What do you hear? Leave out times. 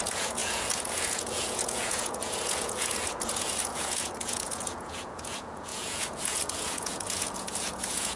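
Paintbrush dabbing and scrubbing Dryvit stucco patch material onto a rough stucco column: a run of irregular, scratchy brush strokes.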